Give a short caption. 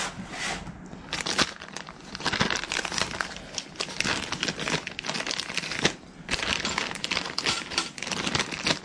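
Clear plastic packaging bags crinkling and rustling as they are handled and opened, in irregular bursts.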